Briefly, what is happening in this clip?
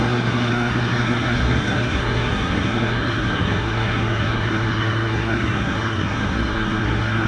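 Paramotor engine and propeller running steadily under power.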